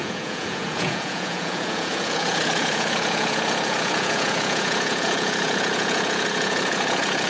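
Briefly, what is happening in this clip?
Volkswagen Transporter T4's 2.5 TDI five-cylinder diesel engine (code ACV) idling steadily.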